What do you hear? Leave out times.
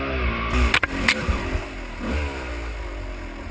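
Kawasaki dirt bike's two-stroke engine revving up and down as it is ridden through a muddy puddle.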